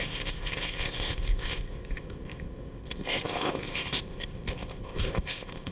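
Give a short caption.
Palmyra palm fruits (nungu) being cut open and scooped out by hand: a scraping, tearing sound.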